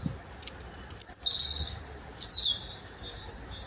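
European robin singing: a run of short, high, thin warbling phrases and chirps, several in quick succession, some sliding down in pitch.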